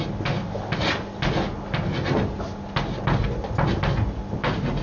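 Sheets of paper being handled and rustled, with scattered light knocks and clicks at irregular intervals.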